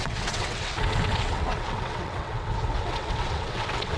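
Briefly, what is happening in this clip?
Wind buffeting the microphone, a heavy steady rumble, with scattered crackles and ticks over it.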